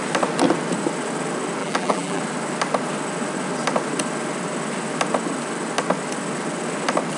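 Computer mouse clicking at irregular intervals, single sharp clicks with the loudest a little under half a second in, over a steady background hiss from the microphone.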